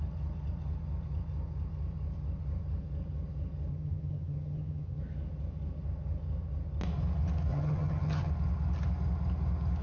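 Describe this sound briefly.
An engine running steadily with a low pulsing hum.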